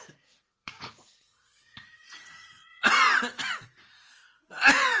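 A young man coughing hard in a few separate harsh bursts, the last two the loudest, from the burn of a hot chili he has just swallowed.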